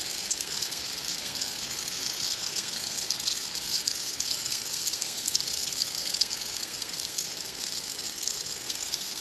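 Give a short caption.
Heavy rain falling steadily, an even hiss that holds without letting up.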